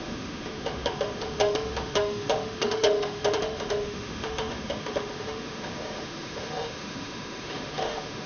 Antalieptė, Lithuania, empty beer can
empty beer can svaying in a strong wind - probably as "device" to scare out wild animals from the garden
Utenos apskritis, Lietuva